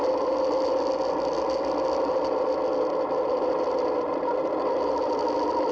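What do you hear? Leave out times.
Yamaha Midnight Star 1900's V-twin engine running at a steady cruise.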